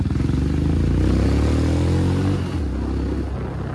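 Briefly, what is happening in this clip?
Motorcycle engine running under way, its revs repeatedly rising and falling as it speeds up and eases off.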